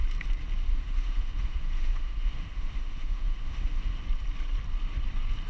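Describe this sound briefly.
Wind buffeting the microphone over the steady rumble of mountain bike tyres rolling on a gravel track, with a few small clicks and rattles from the bike.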